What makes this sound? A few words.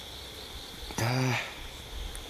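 man's voice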